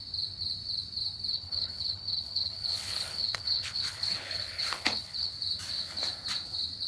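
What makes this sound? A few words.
cricket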